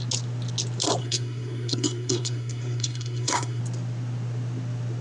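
Scattered small clicks and taps of hands pushing a wire into a screw terminal block, two sharper clicks at about one second and three seconds in. A steady low hum runs underneath.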